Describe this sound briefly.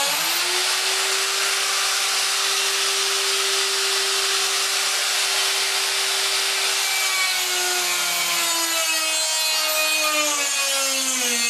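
Bosch electric die grinder with a pink grinding stone grinding out a hole in hardened steel: a steady motor whine over a grinding hiss, the pitch wavering and dipping as the stone bears on the steel.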